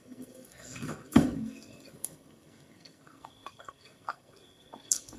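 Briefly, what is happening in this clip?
Close-up mouth sounds of a person eating rice and fish curry by hand: irregular wet chewing, lip smacks and small clicks.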